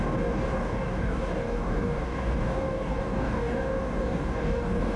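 Steady machinery drone heard inside the enclosed car deck of a car carrier under way: an even rumbling hum with a steady whine running through it, cutting off suddenly near the end.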